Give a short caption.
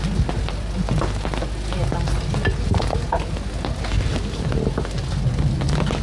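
Irregular sharp clicks, scrapes and crackles of a fork and hands tearing apart spit-roasted lamb in a metal roasting tray.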